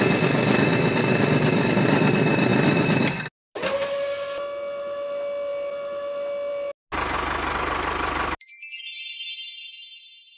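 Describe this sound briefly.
Small motor of a model tractor's auger attachment running as the auger bores holes in sand. A steady high whine alternates with louder, rougher stretches, and the sound cuts off abruptly several times.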